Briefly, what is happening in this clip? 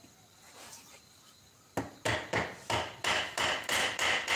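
Hammer tapping on a wooden workpiece.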